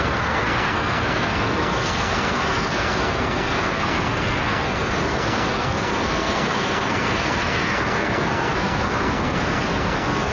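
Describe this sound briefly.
Boeing 747 landing on a wet runway: the jet noise of its four engines and the spray from its wheels make a steady rushing roar through the touchdown and rollout, swelling and easing slightly.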